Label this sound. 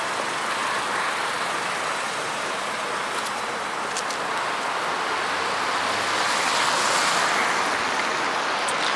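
traffic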